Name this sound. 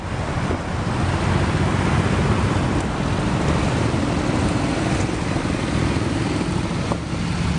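motorcycle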